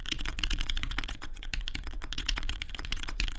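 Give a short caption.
Typing on an Alice-layout mechanical keyboard with a frosted acrylic case and acrylic plate, Jwick black linear switches, GMK keycaps and Durock stabilizers.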